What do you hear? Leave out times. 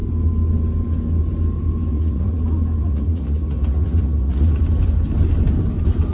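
Inside a moving ADL Enviro200 BYD electric bus: a steady low rumble of the bus on the road, with a thin electric-motor whine slowly rising in pitch as it gathers speed, and some light rattling.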